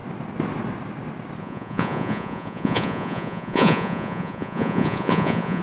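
Tennis rally: about five sharp knocks from the ball being struck by rackets and bouncing on the court, at uneven spacing, the loudest a little past halfway.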